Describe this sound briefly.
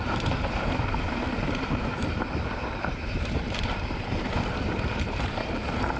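Mountain bike descending a dirt singletrack at speed: a continuous rush of tyres on dirt and the bike rattling over bumps, mixed with wind buffeting the microphone.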